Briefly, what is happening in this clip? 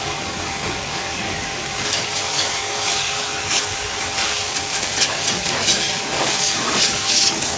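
Pressure washer running.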